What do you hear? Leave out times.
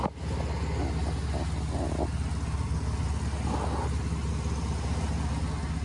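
Engine-driven air compressor running steadily while a pneumatic piercing tool, the 'missile', bores under a concrete driveway.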